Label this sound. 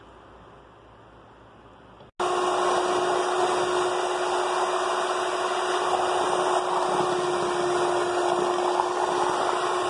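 hand mixer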